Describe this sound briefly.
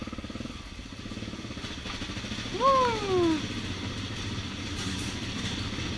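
Dirt bike engine running at low revs as the bike rolls over rough ground, with a steady rattle and rumble throughout.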